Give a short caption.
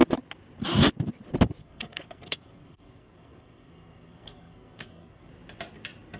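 Handling noise from a 16-channel audio mixer being turned over and set down on a workbench.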